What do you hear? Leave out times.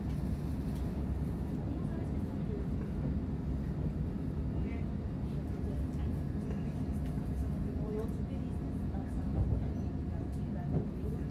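Steady rumble of a moving CTA 2600-series rapid-transit car, heard from inside the car: wheels on the rails and motor hum.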